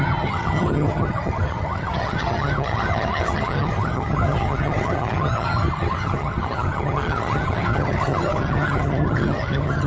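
Vehicle siren in a fast yelp, a rising-and-falling wail repeating about three times a second and fading near the end, over the rumble of the crowd and slow-moving vehicles of a motorcade.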